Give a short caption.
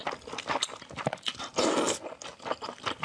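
Close-miked eating of wide flat noodles: wet chewing and lip-smacking clicks throughout.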